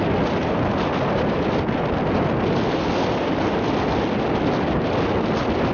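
Wind blowing across the microphone: a loud, steady rush of noise with no other distinct sound standing out.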